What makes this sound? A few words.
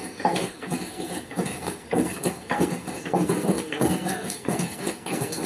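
pestle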